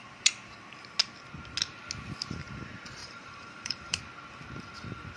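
Plastic Lego bricks clicking as they are handled and pressed together: several sharp clicks, with low rustling of fingers on the bricks from about one and a half seconds in. A faint steady hum runs underneath.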